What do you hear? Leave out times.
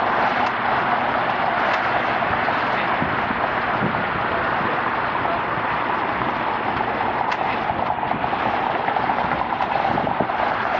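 Airliner jet engines running at taxi power, a steady rushing roar.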